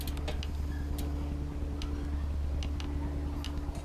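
Light metallic clicks and ticks of a bicycle chain being handled and fed through the rear derailleur, about a dozen sharp clicks at irregular intervals over a steady low hum.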